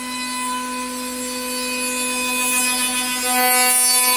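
5-axis CNC router's HSD spindle running at speed with a steady high whine, while machining a wooden chair part. It grows louder, with more hiss, about three and a half seconds in.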